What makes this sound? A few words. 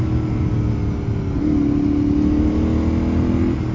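motorcycle engine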